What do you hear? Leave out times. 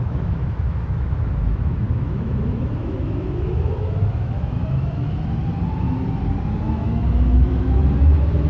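Helsinki metro train pulling away from the platform.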